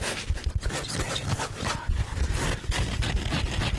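A dry, dense sponge squeezed and rubbed between the fingers: a fast, uneven run of scratchy scrunches with soft low thuds, the loudest about three-quarters of a second in.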